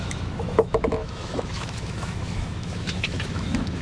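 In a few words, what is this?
boat engine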